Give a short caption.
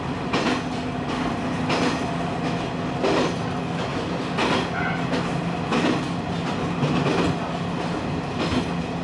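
Diesel railcar running along the line, heard from on board.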